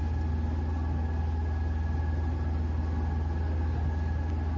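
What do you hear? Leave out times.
Open tour boat's engine running steadily under way: a constant low drone with a faint steady whine on top.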